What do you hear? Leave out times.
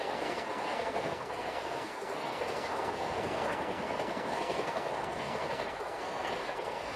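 LHB passenger coaches of a Rajdhani Express, hauled by a WAP-7 electric locomotive, rushing past close by at speed. The wheels make a loud, steady rumble and rattle on the track as coach after coach goes by.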